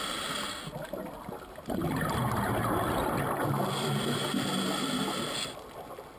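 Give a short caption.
Scuba diver breathing through a regulator.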